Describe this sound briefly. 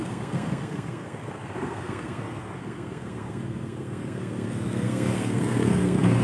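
Sea water washing against a rocky shore, with wind on the microphone.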